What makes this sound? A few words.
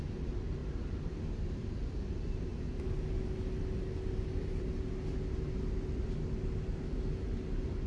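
background noise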